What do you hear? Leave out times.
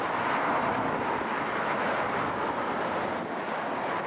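Distant jet airliner engine noise.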